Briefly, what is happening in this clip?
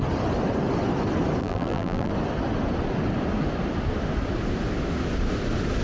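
Ocean surf breaking and washing up a sandy beach in a steady wash, with wind rumbling on the microphone.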